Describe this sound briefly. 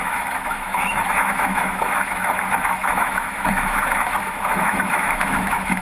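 Steady rush of wind on the microphone mixed with water rushing along the hull of a 505 racing dinghy under sail in choppy water.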